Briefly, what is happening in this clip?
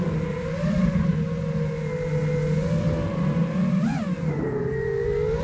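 The four brushless motors and propellers of an iFlight Nazgul Evoque F5 5-inch FPV quadcopter whining steadily as it flies, the pitch wavering with throttle changes.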